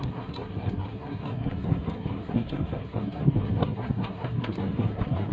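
Wind buffeting the microphone in uneven gusts, over the running noise of a small fishing boat on open sea.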